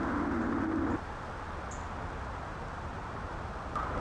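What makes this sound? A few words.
bird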